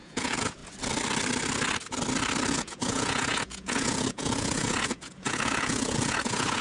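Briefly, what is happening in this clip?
Blue extruded-polystyrene foam being rough-shaped by hand with a sanding block and rasp: repeated scraping, rubbing strokes in runs, broken by several abrupt short gaps.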